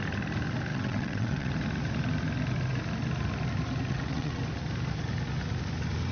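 An engine running steadily at low speed: a low hum under an even hiss, without change.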